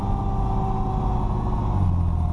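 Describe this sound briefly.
Federal Q mechanical siren on a 2003 Pierce Dash fire truck wailing up and down.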